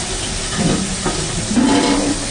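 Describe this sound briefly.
Fish sizzling steadily as it fries in hot oil on a gas stove.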